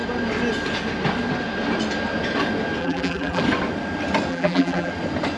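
Train running through a rail yard: wheels clicking irregularly over rail joints under a steady rumble, with a thin, steady high squeal held through most of the stretch.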